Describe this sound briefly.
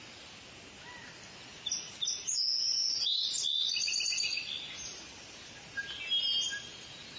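Small birds chirping and calling on and off over a steady faint outdoor hiss.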